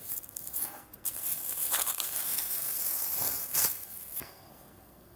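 Clear plastic bag and polystyrene foam packaging being pulled off a monitor: crinkling, rustling plastic, with a low knock right at the start. The rustling stops about four and a half seconds in.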